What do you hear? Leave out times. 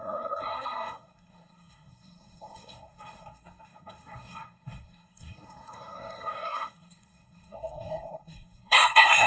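Hens clucking and calling.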